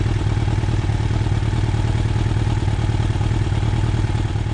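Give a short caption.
Suzuki sport motorcycle being started.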